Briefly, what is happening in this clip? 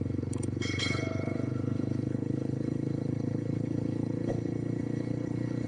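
Dirt bike engine running steadily under way.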